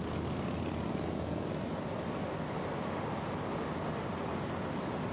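Steady, dense engine noise from a large pack of motorcycles riding past on the highway, with no single machine standing out.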